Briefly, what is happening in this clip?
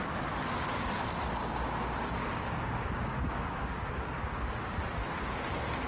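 City street traffic.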